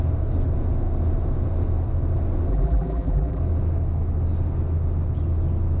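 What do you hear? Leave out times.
Steady low drone of the truck's engine and road noise inside the moving cab.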